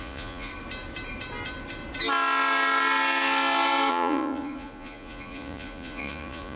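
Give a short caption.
Grade crossing bell ringing in quick, even strikes over the low rumble of an approaching diesel locomotive.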